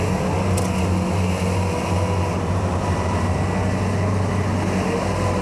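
Diesel engine of a Kubota combine harvester running steadily under load while bogged in deep, waterlogged mud, with a single sharp click about a second in.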